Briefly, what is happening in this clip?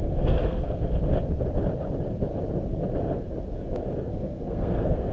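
Wind buffeting a handheld camera's microphone.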